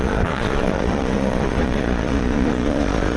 Praha hlavní nádraží (main station) - night ambience, behind trackbed
prague main station heard from a moderate distance. a train arrives and is then shut off for the night.
(SD702, BP4025)
Prague-Prague, Czech Republic, 3 October 2012